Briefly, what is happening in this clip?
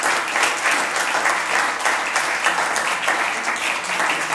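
Audience applauding steadily, with many hands clapping.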